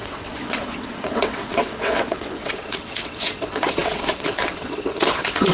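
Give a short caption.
A cardboard cookie box and its plastic wrapper being opened by hand: scattered crinkling and rustling with small clicks.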